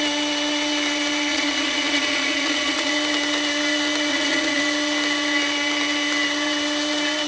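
Cordless drill spinning a ring on a bolt mandrel while a handheld rotary tool's sanding drum is held against the ring to sand it: a steady motor whine with a hiss of sanding, cutting off shortly before the end.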